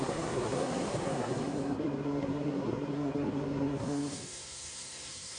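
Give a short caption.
Gravity-feed air spray gun hissing steadily as it sprays paint, with a steady low hum underneath.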